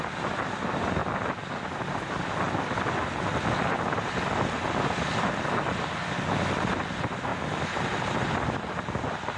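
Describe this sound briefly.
Steady engine noise.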